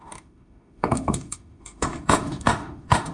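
Rubber mallet tapping the aluminium crankcase halves of a two-stroke motorized-bike engine together, a run of sharp, evenly spaced knocks about two or three a second starting past the middle, after a few light clinks of the parts being handled.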